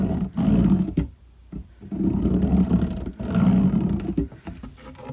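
A pen drawn firmly across corrugated cardboard, marking a cutting line: three rough rubbing strokes, each about a second long, with short pauses between them.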